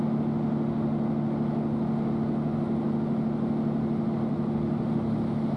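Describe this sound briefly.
Diesel locomotive hauling a train of tank wagons approaches, its engine running with a steady, even drone.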